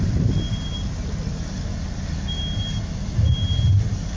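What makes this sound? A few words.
smoke alarm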